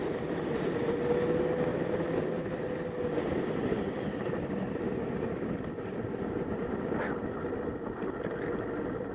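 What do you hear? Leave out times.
Motorcycle engine running at a steady cruise, mixed with constant wind rush on the microphone.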